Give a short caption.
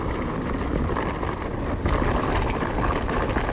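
Wind buffeting the microphone of a camera on a moving mountain bike, over the rolling of its tyres on a dirt and gravel trail, with occasional knocks and rattles from the bike.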